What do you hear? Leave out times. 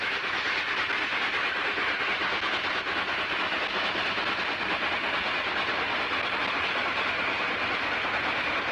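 Rio Grande narrow gauge steam locomotive working with a freight train.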